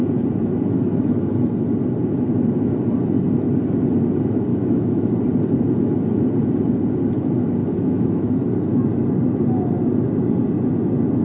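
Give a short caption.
Steady engine and airflow noise inside an airliner cabin in flight, a loud even rumble with no change in level.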